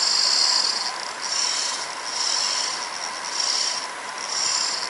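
Spinning reel's drag buzzing in surges as a freshly hooked ladyfish pulls out line, a high raspy sound that comes and goes about five times over a steady hiss.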